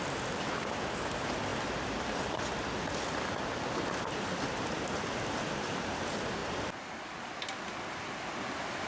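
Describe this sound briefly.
Skewered lamb liver grilling over glowing charcoal: a steady sizzling hiss with scattered sharp crackles and pops from the embers.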